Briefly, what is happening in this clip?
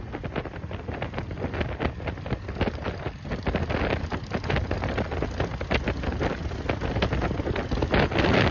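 Wind buffeting the microphone of a motorcycle riding at road speed, over a steady low rumble of engine and road.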